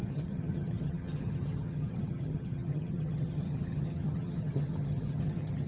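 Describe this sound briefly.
A motorboat running steadily at speed: a constant low rumble of engine and rushing water churned along the hull.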